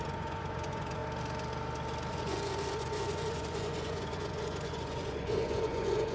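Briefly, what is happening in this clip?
Massey Ferguson compact tractor's diesel engine running steadily, driving the sprayer pump through the PTO, with a steady mechanical whine over the engine note.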